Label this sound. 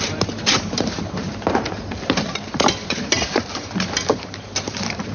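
digging work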